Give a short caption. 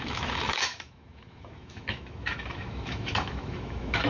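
Clear plastic egg carton clicking and crackling as it is handled and opened.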